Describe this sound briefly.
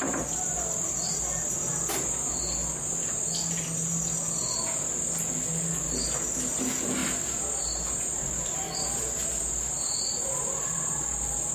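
Steady high-pitched chorus of crickets.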